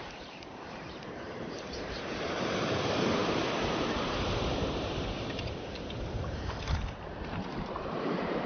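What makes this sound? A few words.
ocean waves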